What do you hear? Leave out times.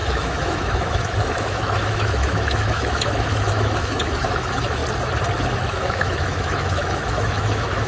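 Shallow stream running over rocks: a steady rush of water, with a few faint clicks on top.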